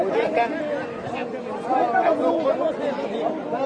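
Several voices talking over one another at once, a jumble of overlapping chatter.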